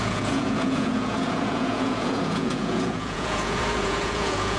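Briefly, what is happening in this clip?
Bobcat 751 skid steer loader's Kubota diesel engine running as the machine drives and turns.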